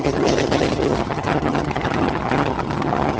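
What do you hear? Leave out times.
Passenger train running at speed, heard from on board: a loud, steady rumble and rush of wheels on rails.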